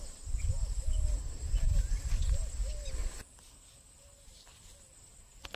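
Outdoor ambience with a short animal call repeating about twice a second. Heavy low rumble runs through the first half and stops suddenly. A single sharp click comes near the end.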